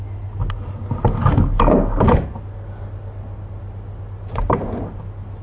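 Knocks, scrapes and rustles of a cat toy and a cardboard box being knocked about in play on a wooden floor: a flurry of sharp knocks about a half to two and a half seconds in, and a shorter burst about four and a half seconds in.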